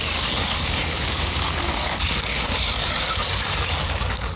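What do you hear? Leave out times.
WLToys 12427/12428 RC buggy driving over leaves, grass and paving: its brushed electric motor whirring and changing pitch under steady rushing noise.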